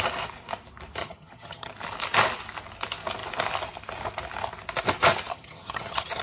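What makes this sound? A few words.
plastic packaging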